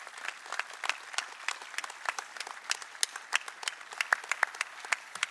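Audience applauding, with many individual claps standing out.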